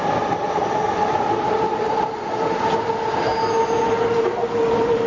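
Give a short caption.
Unrefurbished JR East E231-series Yamanote Line electric train accelerating, its VVVF traction inverter (the so-called 'ghost inverter') whining in several tones that climb slowly and steadily in pitch over the rumble of wheels on rail.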